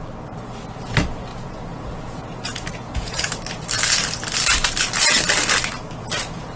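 Foil wrapper of a Panini Prizm jumbo trading-card pack being torn open and crinkled, in a run of crackling rips that is loudest a little past the middle. A single sharp tap comes about a second in.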